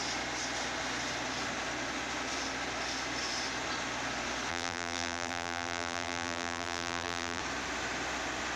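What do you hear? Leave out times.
L&T Komatsu PC71 hydraulic excavator's diesel engine running steadily as the machine drives up onto a truck bed.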